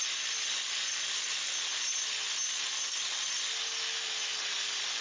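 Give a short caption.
DeWalt angle grinder grinding down the rough, uneven edge of a concrete porch patch: a steady high whine over gritty grinding noise.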